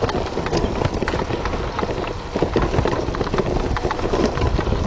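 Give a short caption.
Bicycle riding over a rough gravel mountain track.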